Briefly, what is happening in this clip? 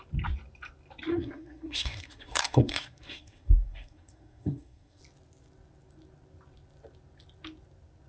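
Crisp fried-chicken batter crackling and crunching as pieces of Korean fried chicken are pulled apart by hand and chewed.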